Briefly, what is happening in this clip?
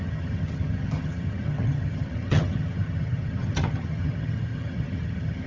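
Steady low kitchen hum.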